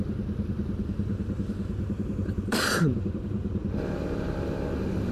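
Motorcycle engine idling with a steady pulse, its note growing fuller about four seconds in. A short loud burst cuts across it about three seconds in.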